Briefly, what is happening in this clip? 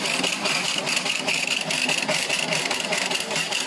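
Sugarcane peeling machine running as it scrapes the skin off a sugarcane stalk: a rapid, even mechanical clatter that holds steady throughout.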